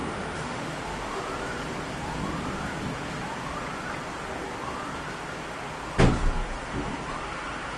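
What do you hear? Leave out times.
An emergency-vehicle siren wailing.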